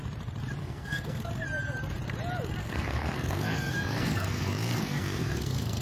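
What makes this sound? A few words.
motorcycle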